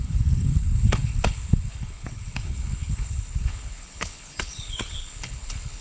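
Sharp, irregular snaps and clicks, about one or two a second, as a person picks plants by hand in a field, over wind rumbling on the microphone.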